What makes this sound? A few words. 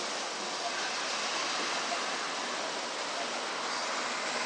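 freight train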